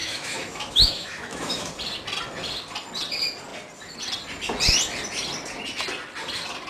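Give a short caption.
Gloster canaries at the nest, hen and nestlings, giving a steady stream of short, high chirps and cheeps while she feeds the chicks. A few sharp knocks are spread through the stretch.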